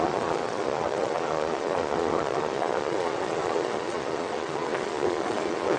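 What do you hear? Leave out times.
A vehicle driving on a snow- and ice-covered road: steady tyre and road noise, with small scattered clicks and gentle swells in level.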